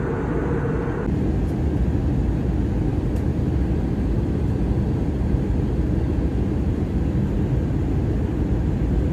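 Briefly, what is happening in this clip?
Steady cabin noise of an airliner in flight, engines and rushing air heard from inside the cabin as it descends.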